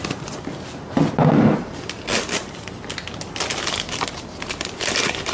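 Pink plastic blind bag crinkling as it is cut with scissors and torn open by hand, in irregular crackles, with a louder crackle about a second in.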